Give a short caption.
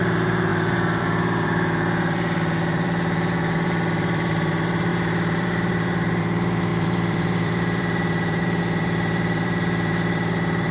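Detroit Diesel 12V149 two-stroke V12 held at high revs.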